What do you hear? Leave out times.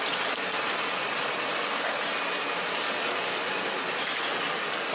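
Hard-boiled egg peeling machine running: its stainless-steel rollers and chain conveyor clatter and rattle steadily under a hiss of spraying water. A few sharper knocks stand out now and then.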